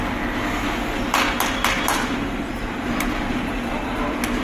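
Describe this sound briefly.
Continuous band sealer running.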